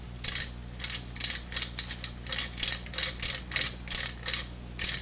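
Metal slider on the record-changer mechanism plate of a GE Wildcat portable record player being worked back and forth by hand, giving a run of short clicks and scrapes at about three a second.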